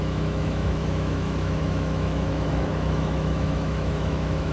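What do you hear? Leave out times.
Steady machine hum with several held tones and a low drone, unchanging throughout.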